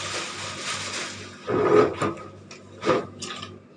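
Rubbing and scraping of hands handling things on a stone work surface, with two louder knocks about two and three seconds in.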